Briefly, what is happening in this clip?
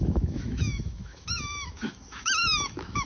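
A squeaky spiky rubber ball squeaking in a quick series of short, high, wavering squeaks as a Westie bites at it. The squeaks follow a low rumble of movement.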